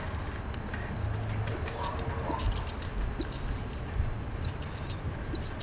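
Pigeon chick peeping: about six high-pitched, wavering squeaks, roughly one every 0.7 seconds, starting about a second in.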